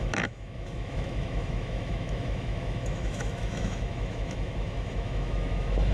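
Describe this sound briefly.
Truck driving slowly over rough ground: a steady low engine and road rumble that swells and eases, with a few sharp knocks and rattles as it bumps along.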